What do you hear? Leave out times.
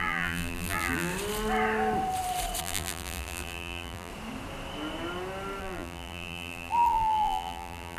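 Cattle mooing, two low calls that rise and hold, with high chirping on and off in the background.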